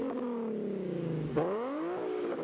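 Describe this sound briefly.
2007 Infiniti G35x's 3.5-litre V6 free-revving through an ARK Performance aftermarket exhaust.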